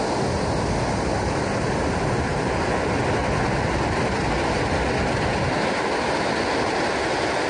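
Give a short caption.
Ocean surf breaking and washing up the beach.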